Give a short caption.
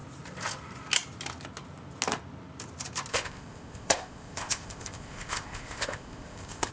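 Xbox 360 disc tray and game disc being handled: the tray opened, a disc dropped in and the tray pushed shut. Irregular sharp plastic clicks.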